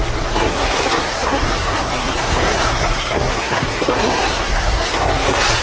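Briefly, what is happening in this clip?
Water of a shallow rocky stream running and trickling over stones.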